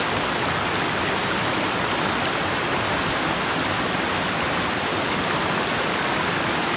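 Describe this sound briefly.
Small rocky waterfall splashing and cascading over stones: a steady, even hiss of falling water, bright rather than deep, with no change throughout.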